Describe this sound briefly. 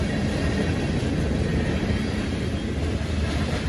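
Freight train cars rolling past close by: a steady rumble of steel wheels on rail.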